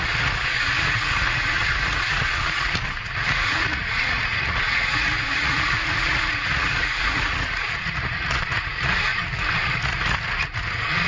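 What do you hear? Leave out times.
Honda CBR1000 inline-four motorcycle engine in a homemade crosskart buggy, driven hard over sand and revving up and down over and over, with wind rushing past the front-mounted camera.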